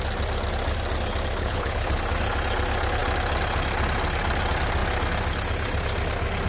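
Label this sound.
truck engine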